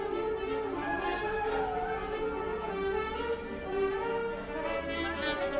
Soundscapes > Urban
Recorded in Florence using TASCAM DR-05XP